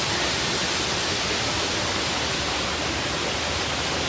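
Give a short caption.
Steady rushing of a waterfall pouring down a rock cliff into a pool.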